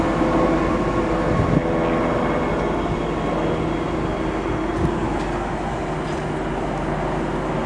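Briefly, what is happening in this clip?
Stadler diesel light rail train arriving.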